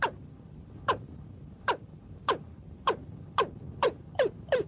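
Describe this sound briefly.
Watercock (cúm núm) dawn call.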